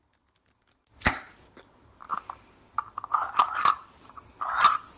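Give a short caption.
Glass jar of pizza sauce being twisted open right against the microphone.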